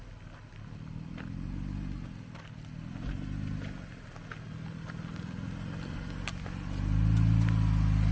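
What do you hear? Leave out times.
Jeep engine running at low crawling speed on a rocky trail, with a few sharp clicks.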